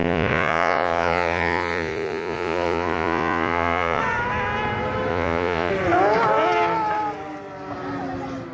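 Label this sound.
racing kart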